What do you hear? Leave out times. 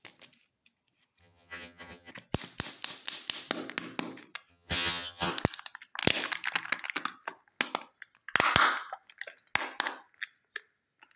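Kinder Joy egg packaging peeled and torn open by hand: crinkling and tearing of the thin wrapper and plastic film in several bursts with pauses between, and a few sharp clicks.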